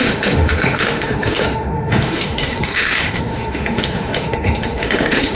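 A paper-wrapped parcel being handled and cut open: irregular crinkles, taps and clicks of the wrapping under the hands, with a utility knife slicing through the paper near the end.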